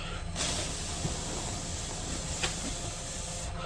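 Spray of CA kicker (cyanoacrylate glue accelerator) hissing steadily for about three seconds, starting about half a second in, to set freshly applied CA glue in a joint.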